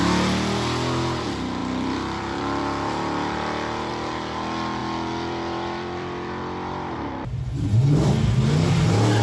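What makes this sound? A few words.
car engine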